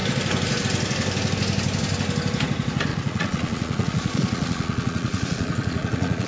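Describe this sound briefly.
Small passenger boat's engine running steadily with a fast, even chugging beat.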